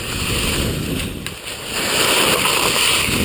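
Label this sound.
skiing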